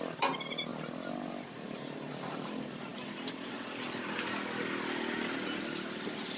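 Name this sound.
motorcycle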